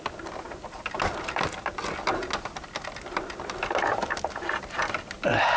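Scattered light clicks and ticks of an antenna coax cable's connector and wires being handled and fitted onto a controller's input port by hand, the sharpest click about half a second in.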